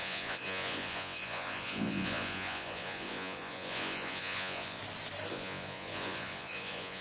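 Paneer cubes sizzling steadily as they shallow-fry in ghee in a kadai. A metal spatula clinks against the pan a few times as they are stirred.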